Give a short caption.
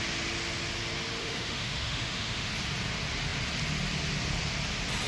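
Rain falling on a wet road with traffic passing, making a steady hiss of rain and tyre spray.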